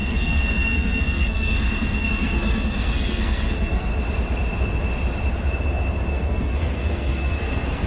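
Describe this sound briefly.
Norfolk Southern freight train with a Union Pacific SD70AH trailing.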